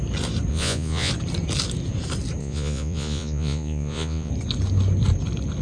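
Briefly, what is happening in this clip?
Someone biting into and chewing a crunchy breadcrumb-coated fried saba banana: an irregular run of crisp crunches close to the microphone.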